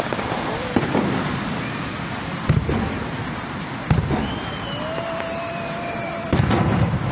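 Aerial firework shells bursting overhead: about six booms at uneven intervals, each with a rumbling tail. A high steady whistle runs for a second or so into the loudest boom, about two-thirds of the way in.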